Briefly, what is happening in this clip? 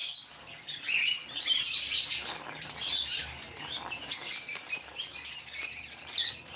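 African grey parrot crunching kernels off a corn cob with its beak: a dense, irregular crackle of small crunches and clicks.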